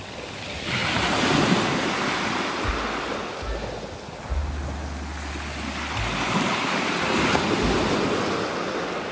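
Small sea waves breaking and washing up a pebble beach, swelling twice, about half a second in and again about six and a half seconds in. Wind buffets the microphone throughout.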